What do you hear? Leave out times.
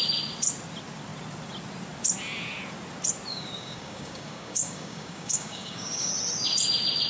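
Birdsong of small songbirds.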